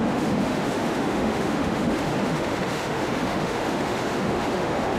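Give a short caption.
Loud, steady rush of wind buffeting the microphone and water hissing and spraying past the hulls of a 30-foot Shuttleworth trimaran under sail at speed.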